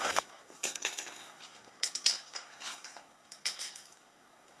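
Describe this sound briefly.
Hooded crow tugging pens, pencils and paintbrushes out of a leather pencil case and dropping them on a wooden parquet floor.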